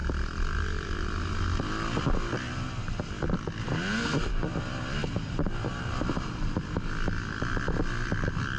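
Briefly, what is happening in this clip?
Dirt bike engine, heard onboard, revving up and down as the bike is ridden round a motocross track, with the clatter of the bike over bumps and wind noise.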